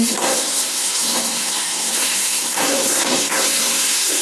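Vegetables frying with a steady sizzle in a kadhai on a gas stove while a wooden spatula stirs them, knocking and scraping against the pan several times, most often about three seconds in.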